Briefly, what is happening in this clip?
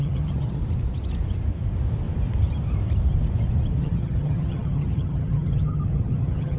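Outdoor ambience: a steady low rumble with scattered short, high bird chirps over it.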